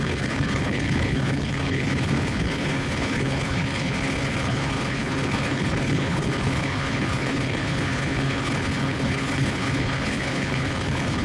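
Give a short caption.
Multiplex EasyStar RC plane's electric motor and pusher propeller running at steady throttle in flight, heard through the camera mounted on the plane: a loud hum that holds one pitch throughout.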